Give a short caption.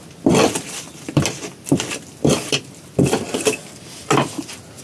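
Scattered knocks, clicks and crinkling of objects being handled.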